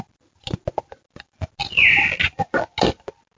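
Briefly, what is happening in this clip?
Mostly near silence, broken by faint scattered taps of footsteps on a brick-paved path.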